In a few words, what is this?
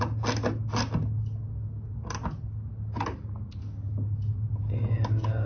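ratchet wrench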